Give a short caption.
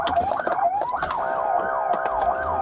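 Police siren heard from inside a patrol car's cabin.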